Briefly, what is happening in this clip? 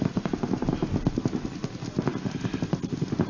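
Paintball markers firing in rapid, overlapping strings of shots from several guns at once.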